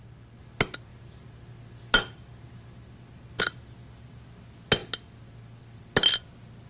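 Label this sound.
metal strikes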